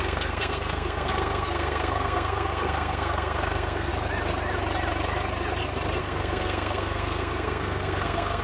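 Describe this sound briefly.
Swaraj 855 FE tractor's three-cylinder diesel engine running steadily under load, pulling a disc plough through the soil.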